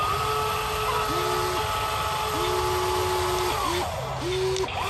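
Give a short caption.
Small electric gear motors of a toy remote-control excavator whining in short runs, starting and stopping many times as its arm and bucket move, sometimes two motors at once at different pitches.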